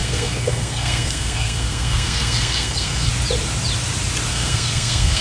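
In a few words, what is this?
bird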